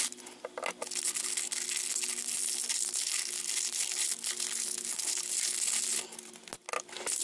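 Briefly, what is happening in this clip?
Crinkly wrapping being torn and crumpled as small plastic spray bottles are unwrapped.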